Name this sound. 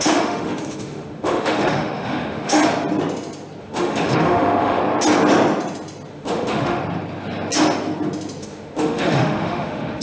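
soil compactor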